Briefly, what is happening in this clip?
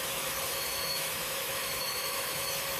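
Portable carpet extractor's vacuum motor running steadily with a constant hum and a faint high whine, as its hand nozzle is worked over car carpet to shampoo and suck up the dirty water. A few light knocks from the nozzle are heard along the way.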